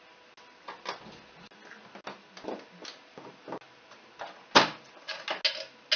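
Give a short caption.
Plastic rear cover of an LG 32LN5400 LED TV being handled and pried off, with scattered clicks, knocks and creaks.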